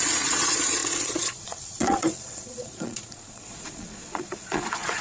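Hot liquid splashing into a plastic bucket for about a second and a half, then a short, loud clatter of vessels about one and a half seconds in, followed by a few light knocks as the bucket is handled.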